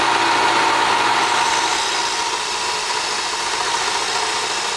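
Electric 1-inch belt sander running steadily while a wooden drawer guide is held against the belt, sanding a shallow notch about a sixteenth of an inch deep. Motor hum under a steady sanding hiss; the hiss drops away near the end as the piece comes off the belt.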